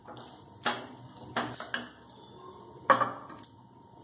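Slotted spatula clacking against a frying pan while a paratha is pressed down to cook: four sharp clacks, the last and loudest about three seconds in as the spatula is set down on a plate.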